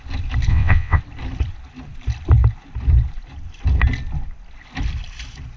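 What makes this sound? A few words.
boat paddling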